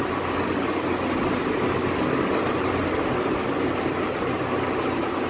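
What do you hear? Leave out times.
A steady mechanical hum with an even rush of noise, like a running fan.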